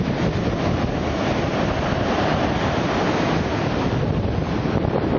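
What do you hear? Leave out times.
Steady wind buffeting the microphone, a dense rushing noise without a distinct engine note.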